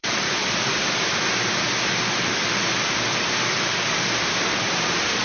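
Steady, even rushing noise of an indoor swimming pool hall, starting after a brief gap just after the start.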